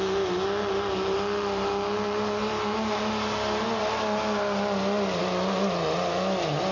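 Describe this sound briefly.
Dodge Ram pulling truck's turbocharged Cummins diesel engine at full throttle, hauling a pulling sled.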